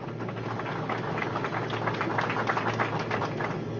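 A group of people clapping: a dense, steady patter of applause over a low hum.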